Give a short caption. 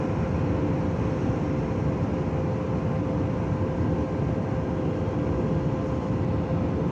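French TER double-deck electric multiple unit pulling away through the station tracks.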